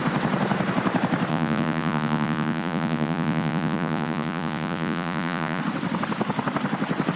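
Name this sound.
helicopter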